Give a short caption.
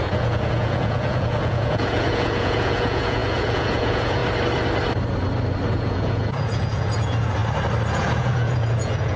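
Tank's diesel engine running steadily with the clatter of its tracks.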